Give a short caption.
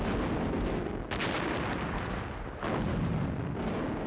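Battle sounds of artillery and gunfire.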